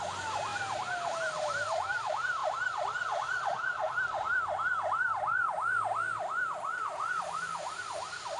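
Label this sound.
siren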